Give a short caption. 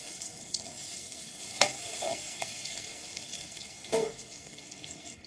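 Batter-coated agati (bakful) flower fritters sizzling in hot oil in a karai.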